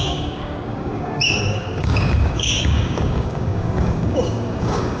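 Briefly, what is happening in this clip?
A basketball bouncing on a gym court, with a few sharp impacts and several short, high squeaks like sneakers on the floor.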